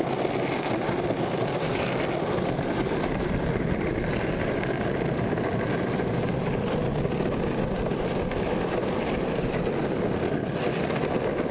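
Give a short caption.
Longboard wheels rolling over rough, cracked asphalt: a steady gritty rumble.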